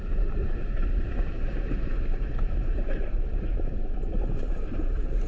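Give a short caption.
Deep, steady rumble of an underwater earthquake as heard through an underwater camera, with the seabed shaking and throwing up sediment.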